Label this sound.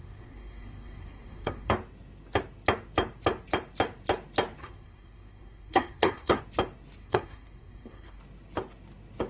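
knife chopping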